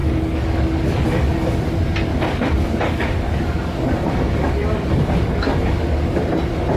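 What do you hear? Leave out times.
Inside a moving electric commuter train: the steady rumble of the carriage, with the clickety-clack of wheels running over rail joints.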